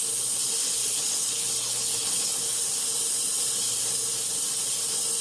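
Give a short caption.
Sandpaper held against the inner braking surface of a brake drum spinning in a lathe: a steady hiss over a low, even hum. The 120-grit paper is knocking down the drum's high spots so the brake shoes bed in better.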